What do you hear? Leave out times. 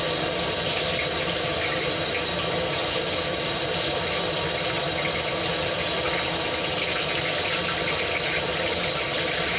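Flour-battered gurami fish pieces deep-frying in hot oil in a wok: a steady sizzle.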